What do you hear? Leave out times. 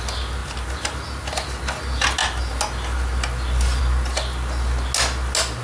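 Irregular clicks and knocks of plastic projector parts being handled and pressed into place on the chassis of a Panasonic PT-AE700E projector.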